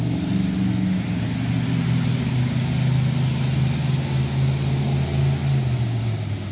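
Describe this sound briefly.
Motorboat engines running on the water, a low steady drone whose pitch slowly falls.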